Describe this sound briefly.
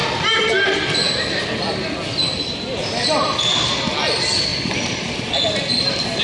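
Players and spectators calling out and chatting, echoing in a large indoor sports hall, with repeated thuds and short high chirps scattered through.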